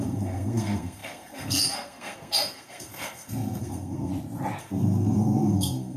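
Pet dogs growling while play-fighting: several long, low growls with short gaps, and a few short, sharp sounds in between.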